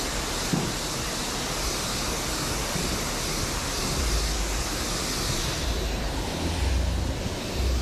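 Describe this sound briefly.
High-pressure wash lance at a self-service car wash spraying a steady, loud hiss of water onto a road bike, with intermittent low rumbling underneath.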